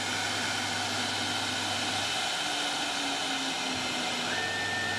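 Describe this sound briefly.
CIMTECH 1325 CNC wood router running, its spindle cutting into a wooden board with a steady, loud rushing whine.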